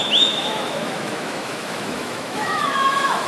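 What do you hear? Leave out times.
Swim-meet spectators cheering a race.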